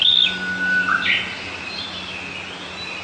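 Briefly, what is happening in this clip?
Male narcissus flycatcher singing.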